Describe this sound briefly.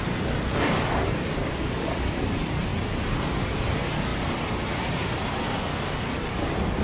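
Heavy rain and surf of a storm at sea.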